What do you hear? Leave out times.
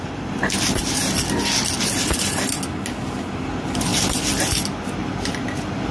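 Stone roller grinding fried prawn heads and shells on a flat stone slab (shil-nora): gritty scraping and crunching in repeated bursts of quick back-and-forth strokes, with short pauses between them. Bangles on the grinding wrists clink along with the strokes.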